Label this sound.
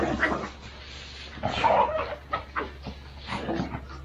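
wood chips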